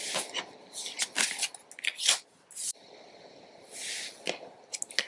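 Tarot cards being turned over and laid down on a wooden tabletop: soft papery slides and light taps, with a scatter of short clicks throughout.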